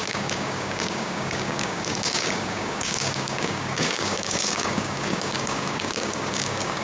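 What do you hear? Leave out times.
Plastic cracker packets crinkling and rustling as hands handle them and press them into place, in irregular spells with short clicks and taps.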